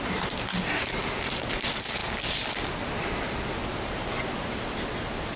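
Protective plastic film being peeled off a tempered glass screen protector: a run of short crinkling, tearing crackles that stops about three seconds in, then one small click near the end.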